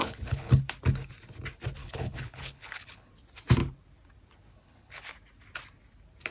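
Paper scraps rustling and crackling as a glue stick is rubbed over paper, with one sharp knock about three and a half seconds in, followed by quieter small taps as the pieces are pressed down.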